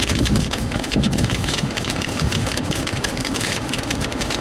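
A film-wrapped smartphone dragged on a rope over asphalt behind a moving car, scraping and clattering with dense, irregular knocks, over the car's engine and road noise.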